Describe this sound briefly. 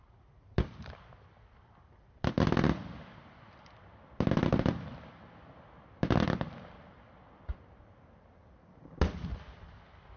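Aerial firework shells bursting.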